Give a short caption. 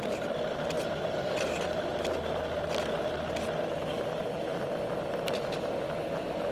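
Steady rolling road and wind noise picked up by a camera riding on a moving bicycle, with frequent small clicks and rattles as the bike goes over the road surface.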